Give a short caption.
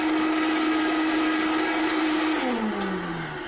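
Vitamix blender motor running steadily through a thick avocado chocolate pudding.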